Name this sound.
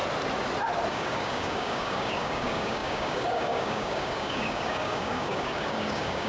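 chicken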